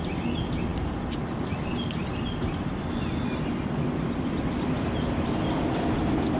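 Outdoor ambience: a steady low rumble with small birds chirping faintly, and a quick run of evenly spaced high ticks in the later part.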